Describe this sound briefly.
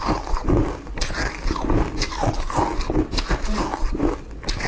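Compacted crushed ice being bitten and chewed.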